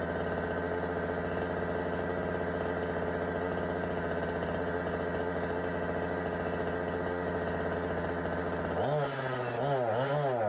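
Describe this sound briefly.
Husqvarna 455 Rancher chainsaw's two-stroke engine idling steadily.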